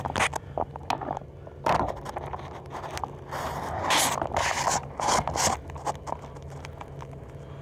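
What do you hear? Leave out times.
A steady machine hum with a few fixed tones runs throughout.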